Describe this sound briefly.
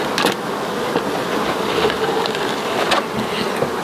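Honeybees buzzing steadily around an opened hive, overlaid by scraping and a few knocks of wood and plastic as the formic acid evaporator is lifted out.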